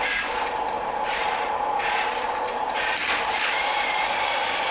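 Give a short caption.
HUINA 1574 1:14 radio-controlled concrete mixer truck driving and steering on a tabletop.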